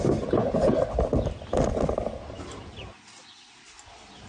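Irregular knocks and clatter of a camera being handled and set in place on the car, loudest about two seconds in, then near silence for the last second or so.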